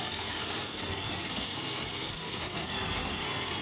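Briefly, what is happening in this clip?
Honda GX35-powered backpack brush cutter running at working speed, its nylon string line cutting grass.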